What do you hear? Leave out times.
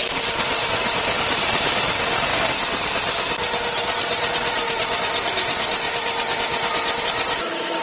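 Large vertical band saw running and ripping thick wooden planks lengthwise.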